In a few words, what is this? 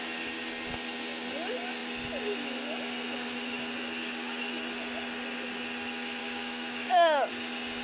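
pressure washer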